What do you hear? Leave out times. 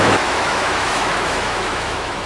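Electric arc furnace melting scrap steel.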